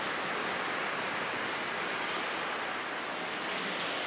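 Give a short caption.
Steel-bar bending machine running.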